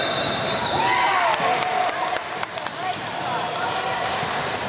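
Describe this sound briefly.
Youth basketball game in a reverberant gym: indistinct voices and shouting throughout, a basketball bouncing on the hardwood, and sneakers squeaking on the floor in short bursts several times.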